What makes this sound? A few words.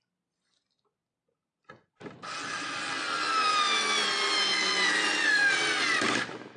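cordless screwdriver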